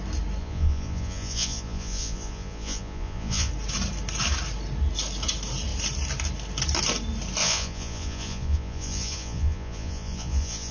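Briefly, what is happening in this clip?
Plastic cling wrap crinkling and rustling in irregular bursts as hands fold and press it around a sandwich on a wooden board.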